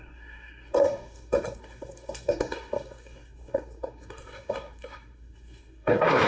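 Raw chicken pieces being scraped off a wooden cutting board into a stainless steel mixing bowl: a knock about half a second in, then a run of soft thuds and clinks with the metal bowl ringing faintly. A louder clatter comes near the end as the board is put down.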